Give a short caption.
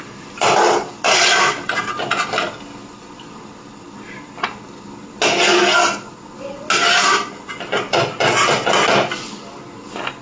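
A perforated metal skimmer scrapes and clinks against a metal kadai and a steel plate as fried cashews are scooped out of the ghee and tipped off. The sound comes in several separate bursts with quiet gaps between.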